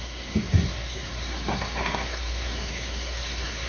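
Steady background hiss with a soft thump about half a second in, as costume jewelry is handled and set down.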